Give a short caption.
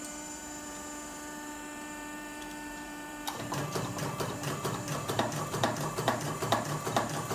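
Automatic die cutting press for jewellery dies humming while switched on.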